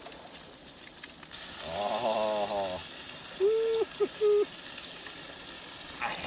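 A fish fillet frying in hot oil in a pan, a steady sizzle that jumps louder about one and a half seconds in. Short hummed or voiced sounds break in over it.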